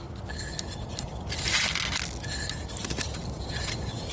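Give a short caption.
Wooden toggle stick scraping and clicking against the cord and wooden frame as it is twisted to tighten the windlass cord and tension a homemade bucksaw's blade.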